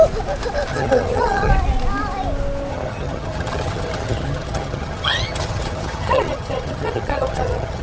Heraklion, Downtown, Ekteleseos Martiron square - piegons/tourists
a few tourists and locals were siting on a low wall, waiting for their kids to get tired chasing a numerous flock of pigeons. the birds moving around, flapping their wings, city ambience